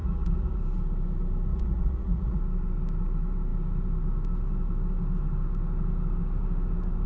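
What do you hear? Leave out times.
A steady low rumble with a faint constant hum, continuous and even in level, with a few faint clicks scattered through it.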